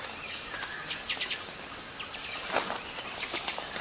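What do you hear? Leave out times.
Amazon rainforest night chorus of insects and frogs: a steady high insect whine with scattered chirps and short calls.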